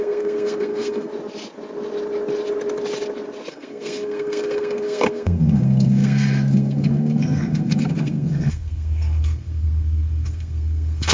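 Fine sanding dust being swept across a workbench with a hand brush into a dustpan: soft, scratchy brush strokes over a steady low hum.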